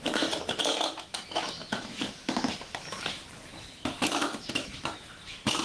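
Irregular plastic clicks and knocks as a screw-on blade lid is twisted and pressed onto a plastic grinder jar packed with mango chunks. The lid is not seating on the jar.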